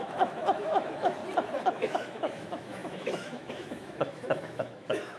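Laughter: a quick string of short 'ha-ha' bursts that gradually dies down.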